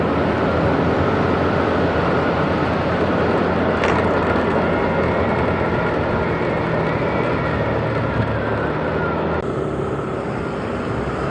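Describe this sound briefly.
Steady vehicle running noise: a continuous rumble with a low engine hum.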